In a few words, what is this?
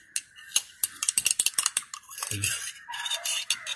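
spatula in glass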